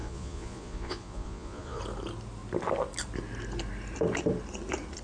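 A person chewing a soft croissant with the mouth closed: scattered soft wet smacks and mouth clicks, a few of them a little louder about three and four seconds in.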